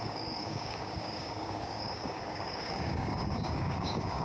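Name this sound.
insects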